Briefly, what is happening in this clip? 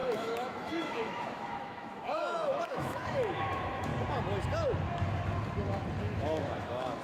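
Roller hockey play echoing in an arena: sharp clacks of sticks on the puck and the boards, and short squeaks from skates on the plastic rink floor, with voices in the hall.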